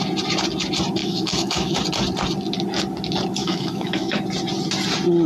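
Crunching of a mouthful of frozen cornstarch being chewed, a run of irregular crisp clicks and crackles, ending in a closed-mouth 'mm'.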